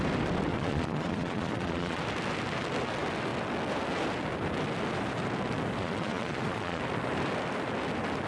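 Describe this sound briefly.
Wind rushing over the microphone of a moving motorboat, with the boat's engine and water noise running steadily beneath.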